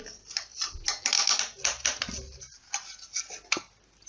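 Hard plastic clicking and knocking as a white plastic ring is pushed over the brass threaded inlet of a tap. The small clicks come irregularly and are thickest in the first half, with a few more near the end.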